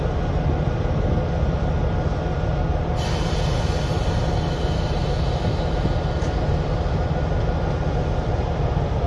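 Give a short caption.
M62 'Szergej' diesel locomotives running with a steady low drone.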